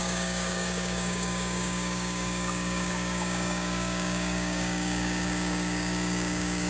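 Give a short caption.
De'Longhi espresso machine's vibration pump running with a steady, loud hum as it pulls an espresso shot through the two-spout portafilter.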